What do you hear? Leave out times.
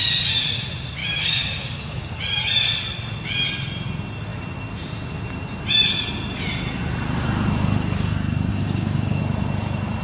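Baby long-tailed macaque squealing.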